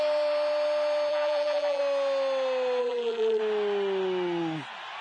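A sports commentator's long drawn-out "Gol!" cry in Portuguese, one held note that sinks slowly in pitch and breaks off about four and a half seconds in, over the steady noise of a stadium crowd.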